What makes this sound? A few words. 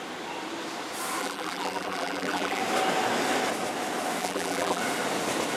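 electric train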